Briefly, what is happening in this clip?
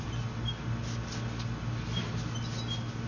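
Soft rustling and faint crackle of thin spring roll wrapper sheets being peeled apart and rolled by hand, over a steady low hum.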